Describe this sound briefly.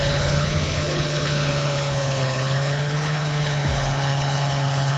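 Oshima earth auger's two-stroke engine running fast and steady while the auger bores into soil, its pitch dipping and recovering slightly under load.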